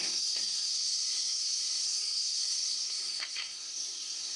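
Pressure cooker on the stove venting steam: a steady high hiss. Two light clicks come about three and a half seconds in, after which the hiss is a little quieter.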